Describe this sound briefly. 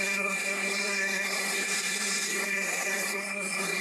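Bench-grinder wire wheel running steadily with a 3UZ V8 engine valve held against it, the wire brush scrubbing baked-on carbon off the valve: a steady motor hum under a rough hiss.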